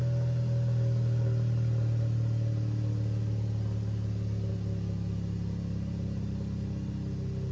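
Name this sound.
car engine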